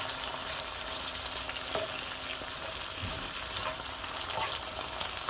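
Ground chicken sizzling in a nonstick electric skillet as a slotted spatula stirs and scrapes through it, with a few light clicks of the spatula against the pan.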